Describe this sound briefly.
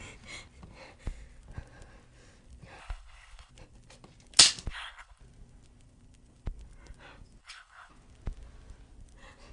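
A woman panting and gasping in ragged, frightened breaths and sobs.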